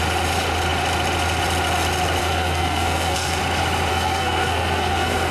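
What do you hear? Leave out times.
Fire engine's engine running steadily at constant speed while its pump feeds a hose, a strong low hum with a steady higher drone over an even hiss.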